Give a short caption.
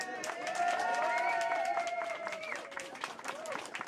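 A small crowd applauding.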